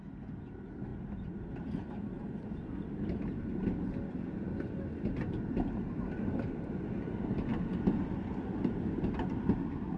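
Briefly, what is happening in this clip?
Tatra T6A5 tram passing close by on curved track.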